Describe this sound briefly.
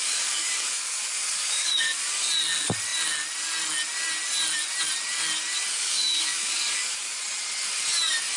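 Angle grinder with an abrasive disc grinding into a wooden turning on a lathe: a steady motor whine under a rough hiss that rises and falls as the disc bites into the wood.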